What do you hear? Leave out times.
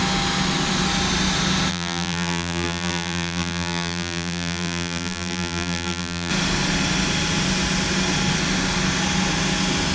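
Small handheld rotary polisher running steadily as it polishes the car's painted door panel, a steady motor hum with a faint whine whose pitch shifts slightly as the speed changes.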